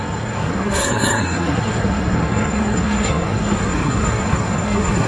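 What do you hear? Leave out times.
Semboku Rapid Railway commuter train pulling slowly away from the platform, heard from the driver's cab: a steady low running rumble and motor hum.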